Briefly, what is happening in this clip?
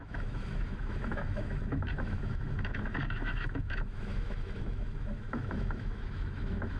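Wind buffeting the microphone of a camera mounted on a heeled racing sailboat, over the rush of water streaming past the hull.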